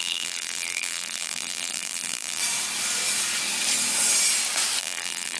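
Hands pulling and plucking leafy garden plants, leaves rustling softly, with two sharp clicks about two and a half and five seconds in. A high trilling call stops half a second in, and a short chirp follows about a second in.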